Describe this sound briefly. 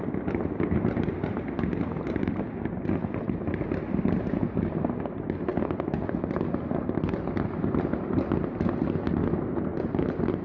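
Many consumer fireworks set off by private people going off at once across a neighbourhood: rockets bursting and crackling in a dense, unbroken stream of bangs.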